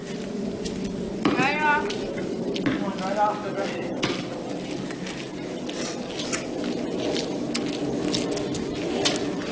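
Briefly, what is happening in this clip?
A basketball bouncing and knocking on a concrete driveway in irregular hits.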